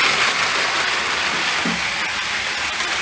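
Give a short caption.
Plastic LEGO trains running on plastic LEGO track, a steady rattling hiss of wheels rolling over the rails.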